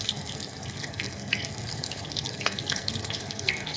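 Battered spinach-leaf pakoras deep-frying in hot oil: a steady sizzle full of fast crackles.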